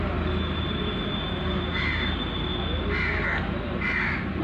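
Crows cawing, several short caws about a second apart from about two seconds in, over a steady low background hum.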